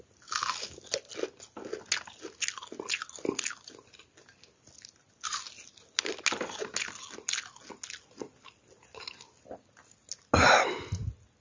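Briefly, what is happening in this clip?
Close-up crunching and chewing of crisp, batter-fried perch, a quick irregular run of crackly crunches as the crust breaks between the teeth.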